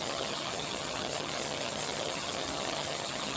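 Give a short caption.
Waterfall and stream rushing steadily over rock ledges, an even wash of water noise.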